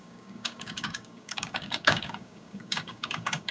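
Computer keyboard typing in quick bursts of several keystrokes each, with short pauses between the bursts.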